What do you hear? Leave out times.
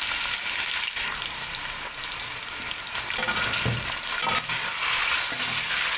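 Chicken cubes sizzling steadily as they fry in ghee in a metal pot, stirred with a slotted spatula that scrapes and knocks against the pot now and then. The chicken is being fried until its own water cooks off.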